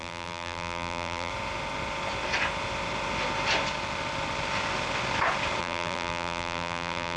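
A steady hum that slowly grows louder, with three short scratching strokes of writing on paper near two and a half, three and a half and five seconds in.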